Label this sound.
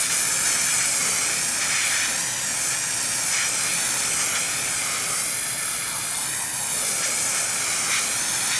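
spray paint can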